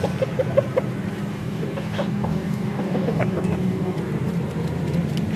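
Aseel chickens clucking: a quick run of short clucks at the start, then scattered single clucks, over a steady low hum.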